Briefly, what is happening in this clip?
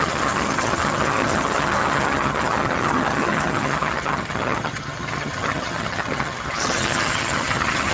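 Steady rushing noise of a motorbike riding at speed through rain: rain and wind on the handlebar microphone, with tyres on the wet road.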